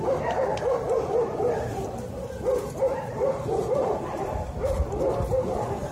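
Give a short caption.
Young wolves whining in short, repeated pitched calls as they play, on and off throughout.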